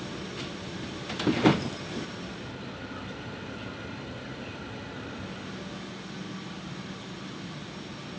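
Steady jet engine noise of a C-17 Globemaster III with its engines running on the ground, heard around the aircraft, with a brief loud clatter a little over a second in.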